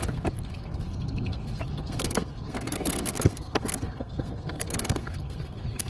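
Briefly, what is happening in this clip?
Wind rumbling across the microphone, with scattered clicks and scrapes of a hand tool working the T25 Torx screws of a wheel-arch liner.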